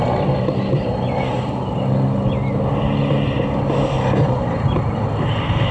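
Engine of a 50% scale Cub radio-control airplane droning steadily as it flies overhead, with wind buffeting the microphone.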